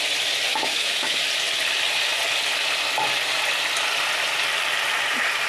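Hot oil in a steel kadhai sizzling steadily as tomato-onion paste is strained through a metal sieve into it. A few faint clicks come through the sizzle.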